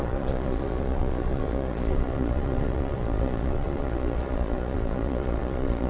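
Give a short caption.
Steady low mechanical rumble in the kitchen while minced garlic fries in a little oil in a steel pan, with a few light clicks and taps scattered through it.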